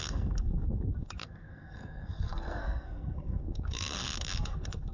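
Water sloshing and splashing against a fishing kayak's hull as it is towed along by a big fish, with wind rumbling on the microphone. Two louder splashes come at the start and about four seconds in, and a few sharp clicks are heard.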